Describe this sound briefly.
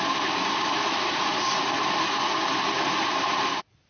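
Matsui front-loading washing machine running.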